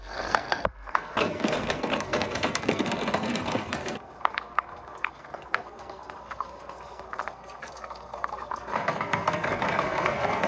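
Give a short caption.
Many glass marbles and plastic balls clattering and rolling down plastic rain-gutter chutes and splashing into a tank of water. The sound changes abruptly several times between takes.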